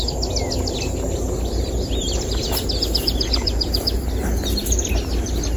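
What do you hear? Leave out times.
Wild birds chirping and calling.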